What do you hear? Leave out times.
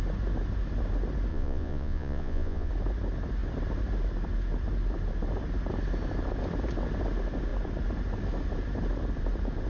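Car driving slowly, a steady rumble of engine and road noise heard from inside the cabin, with wind buffeting the microphone.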